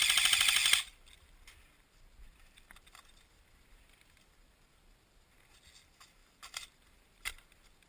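Airsoft gun firing one rapid full-auto burst of about a second, loud and close, followed by a few faint single snaps of shots or pellet hits later on.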